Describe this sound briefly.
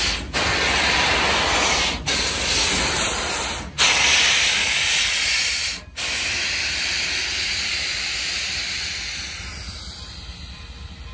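Oil-fired steam locomotive No. 29 venting steam at its cylinders.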